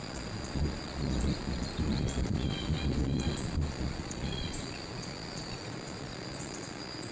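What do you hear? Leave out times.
Wetland ambience.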